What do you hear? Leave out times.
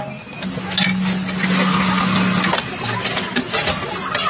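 Metal clicks, knocks and rattles from hands and tools working on the metal housing of a powder grinding machine.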